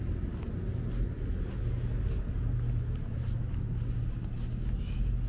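City street ambience: a steady low rumble of road traffic, with light footsteps ticking along every half second or so.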